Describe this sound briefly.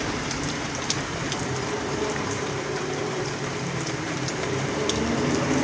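Steady rain falling on a street and garden.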